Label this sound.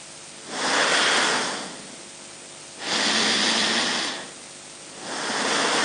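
breathing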